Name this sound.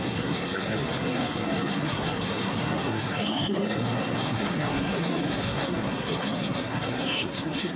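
parakeet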